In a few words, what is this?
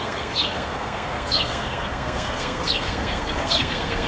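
bird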